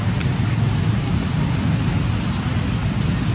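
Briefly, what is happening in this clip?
Outdoor ambience: a steady low rumble with short high chirps recurring throughout.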